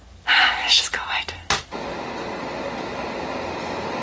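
A woman's breathy whisper about half a second in, followed by a few small clicks, the sharpest near the two-second mark. After that comes a faint, steady hum.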